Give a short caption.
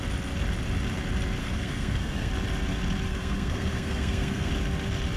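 1966 Lambretta SX scooter with a 225 Mugello two-stroke single-cylinder engine running under way, its note climbing slowly as the scooter gathers speed.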